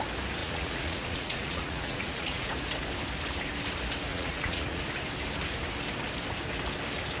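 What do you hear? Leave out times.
Steady rain falling.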